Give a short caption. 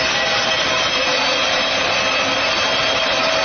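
Wimmer BN 150 horizontal band sawmill cutting steadily through a large log, the band blade giving a steady whine over the cutting noise.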